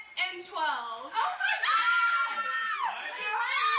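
Excited, high-pitched voices and laughter from several people, a child among them, with one long held high cry about two seconds in.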